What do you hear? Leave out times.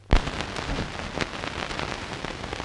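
Steady hiss with scattered crackles and pops: the blank soundtrack noise of an old silent film transfer.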